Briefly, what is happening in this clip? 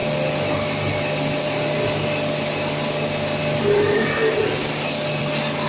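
Underground jumbo drill rig running with a steady mechanical hum made of several constant tones.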